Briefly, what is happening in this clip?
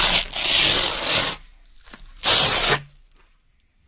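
Velcro hook-and-loop strips being peeled apart by hand.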